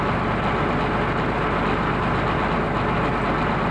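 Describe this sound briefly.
Ford 3600 tractor engine idling steadily close by.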